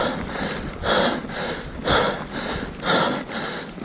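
Heavy, rhythmic breathing of a mountain-bike rider exerting hard, about one strong breath a second with softer ones in between.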